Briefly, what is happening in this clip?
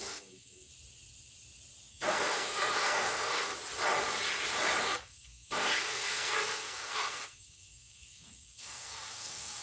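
Airbrush spraying alcohol-based ink onto a latex mask.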